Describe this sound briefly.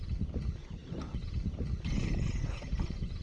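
Wind buffeting the microphone over the handling noise of a spinning rod and reel as a hooked reef fish is wound in.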